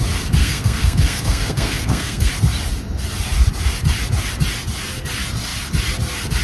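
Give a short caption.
A sponge scrubbing back and forth over a vinyl boat seat: a steady, uneven rubbing.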